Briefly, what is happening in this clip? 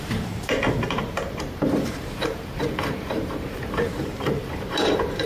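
Scattered small metal clicks and taps as a hex key works the knife-clamping screws on the cutter block of a Belmash 2200 thickness planer, loosening them to change the knives.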